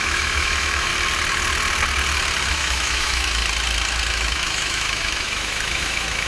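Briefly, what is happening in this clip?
Go-kart motor running at speed, heard from a camera mounted on the kart, its pitch slowly rising and falling as the kart accelerates and slows. A heavy low rumble sits under it throughout.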